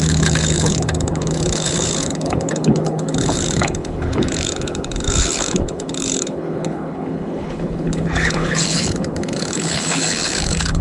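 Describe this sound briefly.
Spinning reel working against a large hooked fish on light line.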